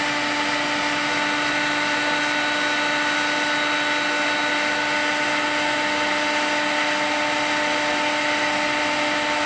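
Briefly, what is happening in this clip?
Heat gun running on its high setting.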